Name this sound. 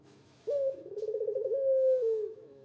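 dove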